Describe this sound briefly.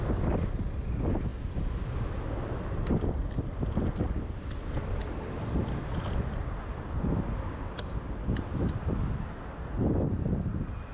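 Wind rushing over the microphone of a camera on a moving bicycle, with road traffic and a few sharp clicks.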